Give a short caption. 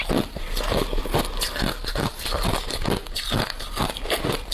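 A person biting and chewing a packed lump of crushed ice.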